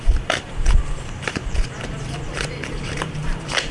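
Tarot cards being handled and shuffled in the hands: about six sharp, irregular clicks of cards striking and flicking against each other.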